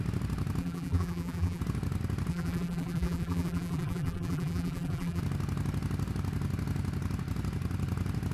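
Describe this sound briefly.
Ducati Scrambler Nightshift's 803 cc air-cooled L-twin idling steadily through a Zard Zuma Euro5 slip-on exhaust.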